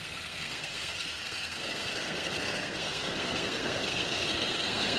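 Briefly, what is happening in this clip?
Battery-powered Trackmaster motorized toy train switched on and running.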